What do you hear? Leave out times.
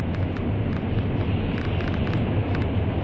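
Cabin noise of an N700 series Shinkansen running at speed through a tunnel: a steady, loud, deep rumble and rush with scattered faint clicks.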